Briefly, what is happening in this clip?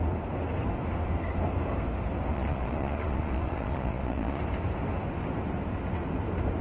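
JR West local electric train running along the track: a steady rumble of wheels on rail, with a few faint clicks.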